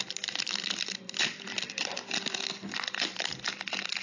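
Wrapper of a football trading card pack being torn open and crinkled, a run of sharp crackles with two louder snaps.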